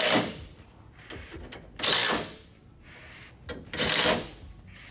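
Cordless impact driver with a 10 mm socket running in three short bursts, about half a second each and roughly two seconds apart, snugging up a grille's top bolts.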